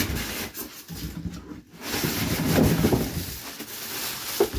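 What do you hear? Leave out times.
Unpacking a table saw from its cardboard box: irregular rustling and scraping of packaging, with scattered knocks as parts are lifted and set down, broken by short pauses.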